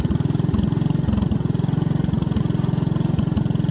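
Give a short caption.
Kohler K91 single-cylinder engine on a Wheel Horse RJ35 garden tractor, running just after starting.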